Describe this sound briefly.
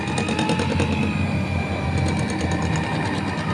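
Philips electric hand mixer running, its beaters working flour into whipped egg batter in a glass bowl. A low rumble gives way.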